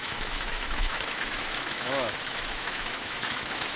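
Hail and heavy rain falling on a yard: a steady, dense hiss of many small hits, with a few low bumps about half a second and half a second in.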